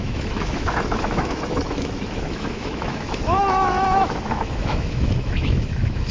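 Wind rushing over the cameras' microphones and mountain bike tyres running over a dusty, rocky trail on a fast descent, with scattered knocks and rattles from the bikes. A rider's short held call rings out about three and a half seconds in.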